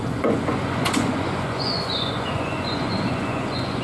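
A sharp knock about half a second in and two lighter clicks about a second in, from work on the wooden concrete formwork and its steel form ties, followed by faint, short high bird chirps over steady outdoor background noise.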